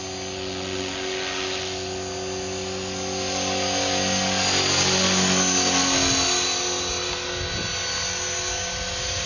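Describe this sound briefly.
Align T-Rex 500 DFC electric RC helicopter in flight: a steady high whine from its motor with the whir of the spinning rotor blades.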